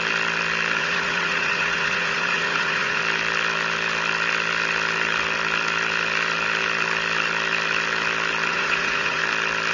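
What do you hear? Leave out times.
A small electric motor running steadily, turning a toy drill auger as it bores into sand.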